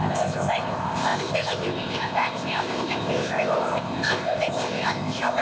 Boone, NC, USA - Boone Saloon
A recording from 'Taco Tuesday' at Boone Saloon.